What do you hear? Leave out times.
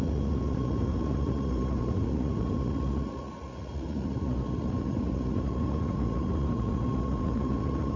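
Jet airliner cabin noise in the climb after takeoff.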